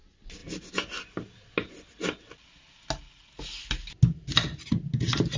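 Scattered knocks and scrapes of kitchen handling, then, from a little past halfway, a quick run of knife strokes cutting potatoes against a wooden chopping board, several knocks a second.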